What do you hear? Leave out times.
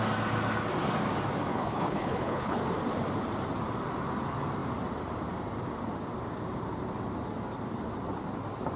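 Diesel city buses running and manoeuvring over steady traffic noise.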